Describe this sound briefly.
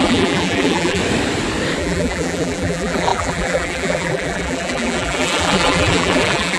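Small sea waves washing onto a sandy beach, with wind buffeting the microphone.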